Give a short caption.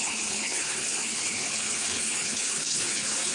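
Shower water running steadily and spattering onto clothing, with irregular crackly splashes.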